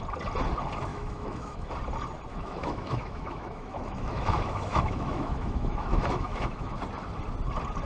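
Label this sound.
boat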